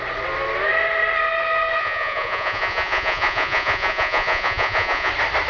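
Steam locomotive whistle: a short blast that dips in pitch, then a longer, steady blast of about two seconds. The locomotive's chuffing then starts and runs on as an even beat of about four puffs a second.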